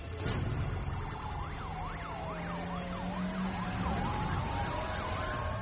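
Police car sirens: one in a fast yelp, its pitch rising and falling a few times a second, over a slower wailing siren, with a low vehicle rumble beneath.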